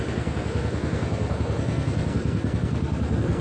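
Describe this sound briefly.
Diesel engine of a truck-mounted rice mill running steadily, driving the milling machinery, with a fast, even knocking clatter mixed with the mill's rattle.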